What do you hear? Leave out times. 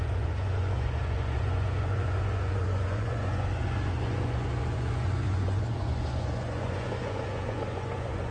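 Heavy diesel engine of a Shantui crawler bulldozer running steadily under load.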